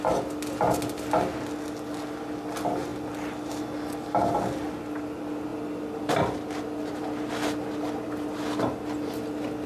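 A spatula and frying pan knock and scrape as a thin egg crepe is lifted out of the pan onto paper towels. There are a handful of light knocks, the loudest about six and a half seconds in, over a steady low hum.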